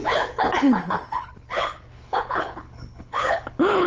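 People laughing in short bursts and making silly vocal noises, with a longer pitched cry near the end that rises then falls.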